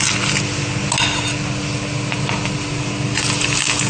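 Metal spoon spreading butter over bread slices: a few soft, brief scraping strokes over a faint steady hum.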